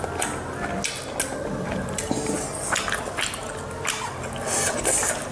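Close-miked eating of Maggi instant noodles by hand: slurping and chewing, with a string of sharp clicks and light taps as fingers scrape the steel bowl.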